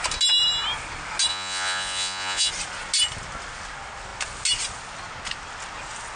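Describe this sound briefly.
Scattered knocks and clicks.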